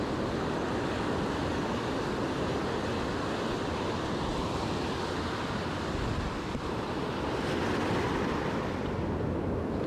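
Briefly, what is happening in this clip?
Ocean surf washing in over a shallow beach, with wind buffeting the microphone.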